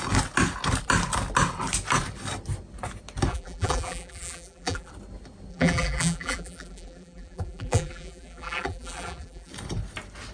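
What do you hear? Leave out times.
Kitchen scissors snipping through the crisp baked crust of a pie.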